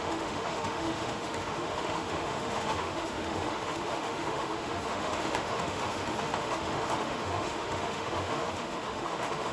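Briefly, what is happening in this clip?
Steady rain falling: an even hiss made up of many fine drop ticks, without let-up.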